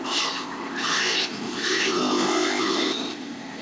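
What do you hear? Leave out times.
Small youth motocross bike engines revving hard on a dirt track, the pitch climbing and dropping again and again as the riders open and close the throttle, with the sound dipping briefly several times.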